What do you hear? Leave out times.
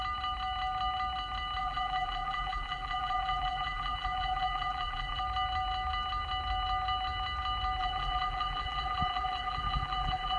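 Dutch automatic level-crossing warning bells ringing rapidly and without a break, a steady metallic ring of fast even strokes, signalling that a train is approaching while the half-barriers are down.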